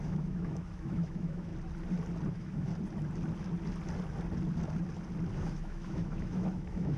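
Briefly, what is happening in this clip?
Steady wind blowing over the microphone, mixed with water rushing along the hull of a sailboat under way.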